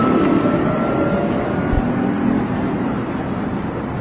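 Electric car driving away: the motor's whine holds one high pitch and fades out about two seconds in, while the tyre and road noise slowly dies away.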